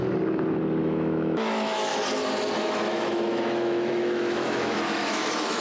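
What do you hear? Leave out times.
Turbocharged 2.1-litre flat-six race engine of a 1974 Porsche 911 Carrera RSR Turbo, heard in several spliced trackside clips, with sudden jumps in sound at each cut. Its pitch rises and falls through the gears and holds a steady drone in the longer stretches. It is preceded briefly by another race car's engine.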